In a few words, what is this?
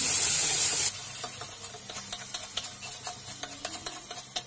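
frying food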